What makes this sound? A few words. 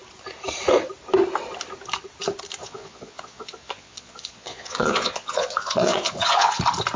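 pouring milk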